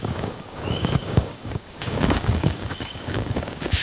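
Soft, irregular low knocks and thuds, with a few faint, short high squeaks.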